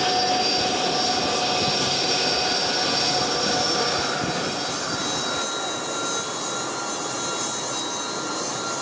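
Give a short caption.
Jet airliner's turbine engines running.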